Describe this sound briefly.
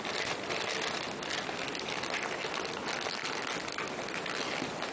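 Plastic packaging of a Happy Meal toy crinkling and crackling in irregular bursts as it is handled and opened to get the toy out.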